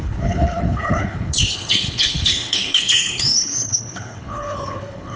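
Young pet macaques calling: short, high, rising-and-falling coos, then a run of about seven loud, shrill screams about one and a half seconds in, a high squealing whistle, and more coos. They are screaming impatiently for a snack.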